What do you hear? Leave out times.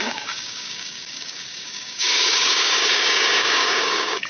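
Chorizo slices sizzling in a hot stainless stockpot on a gas burner.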